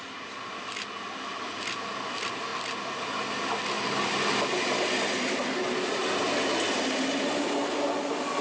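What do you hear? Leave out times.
CFL Z2 (Class 2000) electric multiple unit passing close by.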